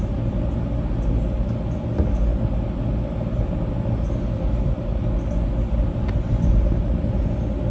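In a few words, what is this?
rumble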